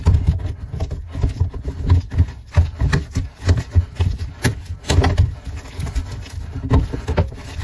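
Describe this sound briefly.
Gloved hands handling plastic sink drain fittings at the trap and slip nut.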